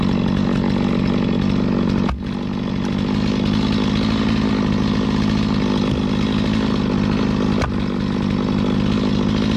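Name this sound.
chainsaw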